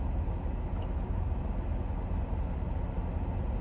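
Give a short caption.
Steady low rumble and hum inside a car cabin.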